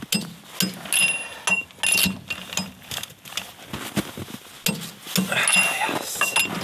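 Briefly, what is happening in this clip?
Ratchet wrench and socket tightening a wheel spacer onto a tractor's front hub: irregular metallic clicks and clinks in scattered groups, some with a short metallic ring.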